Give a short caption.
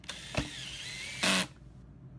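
Cordless brushless drill/driver driving screws into a hoverboard's plastic shell, run in a series of short trigger bursts with a few longer runs, its motor whining with each one. Small clicks come between the runs.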